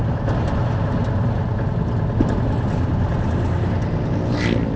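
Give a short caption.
A Citroën car being driven: a steady low engine drone with road noise, heard from a camera mounted on the car.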